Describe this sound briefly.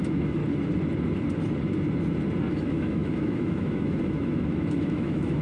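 Jet airliner taxiing onto the runway, heard from inside the cabin: a steady low rumble of the engines.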